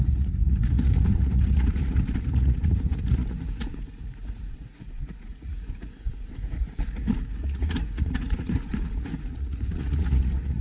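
Mountain bike ridden down a dirt trail: wind rushing over the camera microphone, with the tyres over the ground and the bike's chain and frame clicking and rattling over bumps. The rush eases about four seconds in and builds again toward the end.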